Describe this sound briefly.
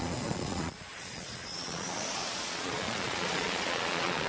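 Military aircraft engines running on a carrier flight deck.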